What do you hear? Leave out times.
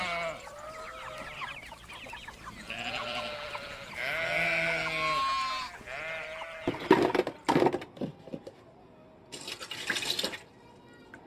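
A person retching and vomiting in long strained heaves.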